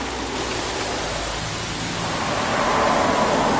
種瓜路, 桃米里, 埔里鎮 - In the bamboo forest edge
In the bamboo forest edge
Zoom H2n MS+XY